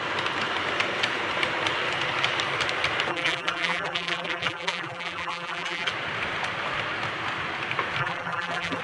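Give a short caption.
Model railway train running along the track: a steady rolling rattle with many small irregular clicks from the wheels, slowly getting quieter as the train moves away.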